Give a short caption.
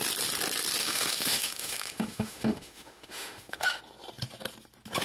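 Cardboard box being opened by hand.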